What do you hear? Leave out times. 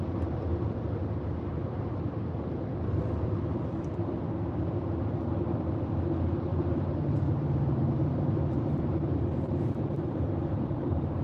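Steady road and engine noise heard inside a moving minivan's cabin: an even low hum with tyre rumble, and a few light clicks here and there.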